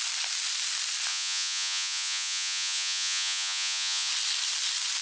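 Almaco jack fillets frying skin side down in olive oil and butter on a Blackstone flat-top griddle: a steady sizzle with a few faint crackles.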